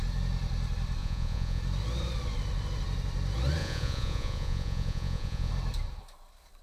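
Honda CB750's air-cooled inline-four engine running at idle, the revs rising and falling briefly about four seconds in, then the engine is switched off and the sound cuts off suddenly about six seconds in.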